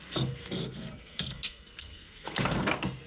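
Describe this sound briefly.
Scattered clinks and scrapes of steel against charcoal and brick as a saw-blade knife blank is pushed into a charcoal forge.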